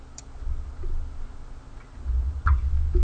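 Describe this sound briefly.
A few faint computer mouse clicks.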